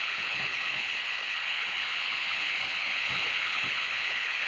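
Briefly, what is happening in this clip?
A loud, steady hiss, with faint low knocks now and then.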